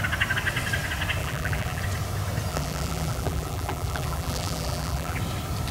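An animal's rapid chattering call, lasting about a second and a half at the start. A brief faint rustle follows near the end.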